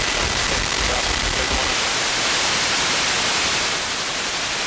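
FM radio receiver hiss from a wideband FM tuner set to weak or empty frequencies between stations: steady static with a faint whistle for the first two seconds. The hiss steps down slightly about four seconds in as the receiver is retuned.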